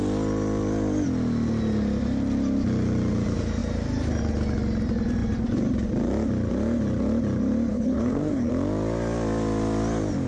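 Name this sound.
quad engine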